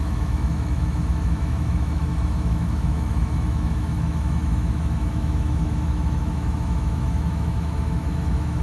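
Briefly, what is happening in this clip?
Putzmeister SIKA PM 500-PC shotcrete machine running steadily while its hydraulic spraying boom moves, with several steady tones over the running sound.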